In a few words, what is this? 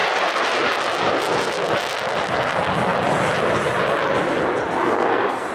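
jet aircraft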